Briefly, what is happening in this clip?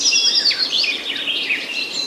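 Songbird singing in long phrases of quick squeaky whistles and chatter mixed with high buzzy trills.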